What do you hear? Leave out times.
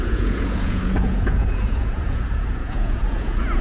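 Street traffic: a car passing close by.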